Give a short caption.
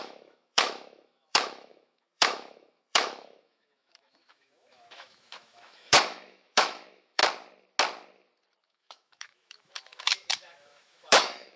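Tanfoglio Stock 2 Xtreme 9mm pistol firing 115-grain factory ammunition.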